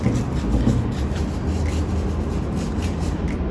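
Stiff bristle brush scrubbing and dabbing watery black paint into the rough, textured surface of a polyester figurine: a quick run of soft scratchy strokes.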